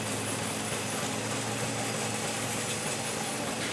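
Belt-driven antique threshing machine running steadily, an even mechanical noise over a steady low engine hum.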